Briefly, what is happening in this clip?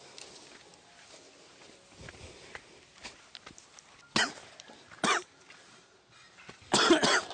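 A person coughing close by.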